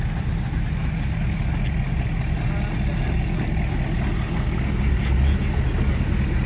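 Steady low rumble of pickup truck engines idling while boats wait in line at a launch ramp.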